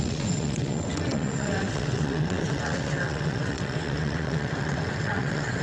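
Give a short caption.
Inside the cabin of a Volvo B10BLE city bus, the diesel engine runs with a steady low rumble.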